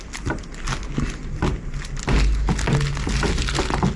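Small clicks and taps of a mains power-cord plug being fitted by hand into an electric fence energiser's power lead connector, with cable handling. A low rumble comes in about halfway through.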